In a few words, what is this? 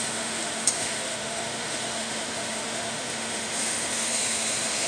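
frying pan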